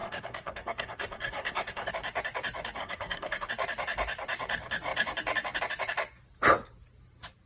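X-Acto hobby knife blade scraping the wood surface in rapid, short strokes, picking out a spot of stain that bled past the line. The scraping stops about five and a half seconds in, followed by a single short tap.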